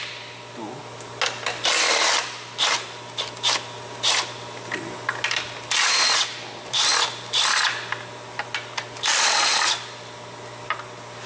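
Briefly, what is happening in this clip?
Ratchet wrench loosening intake manifold bolts on an engine.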